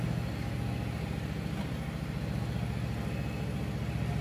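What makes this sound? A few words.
motor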